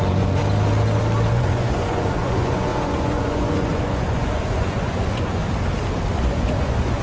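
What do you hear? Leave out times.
Steady rain falling.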